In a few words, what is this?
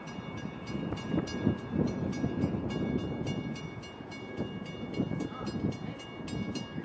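crossing bell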